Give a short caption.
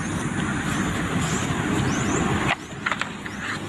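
A motor vehicle's engine running steadily.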